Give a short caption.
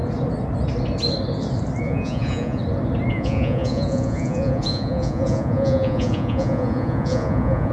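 Small birds chirping and tweeting in short, scattered calls, over a steady low background noise.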